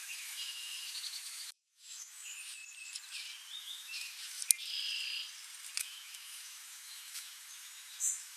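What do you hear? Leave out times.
Several songbirds singing and calling over one another, with chirps, whistled phrases and fast dry trills.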